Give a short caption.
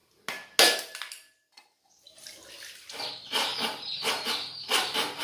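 A few sharp clatters of bowls and pots set down on a concrete floor.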